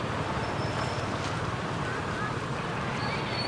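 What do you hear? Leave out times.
Steady outdoor background noise like distant traffic.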